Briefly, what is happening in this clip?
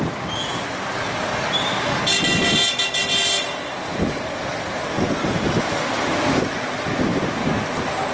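City street traffic: minibus and car engines running past.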